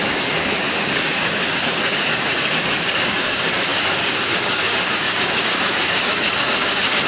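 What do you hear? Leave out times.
Towel loom running at speed: a fast, continuous mechanical clatter that blends into a steady, loud noise.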